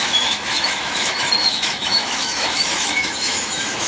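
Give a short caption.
Heavy crawler earthmoving machine running, its steel tracks squealing and clattering continuously over a dense mechanical din.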